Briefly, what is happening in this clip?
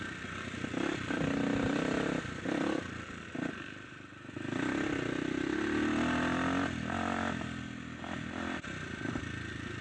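Dirt bike engine revving up and down again and again as the throttle is opened and closed, with knocks and rattles from the bike over bumps.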